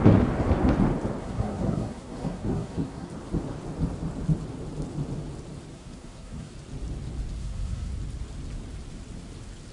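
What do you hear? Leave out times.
Thunderstorm with steady rain.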